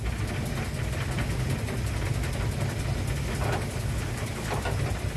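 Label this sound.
steam whistle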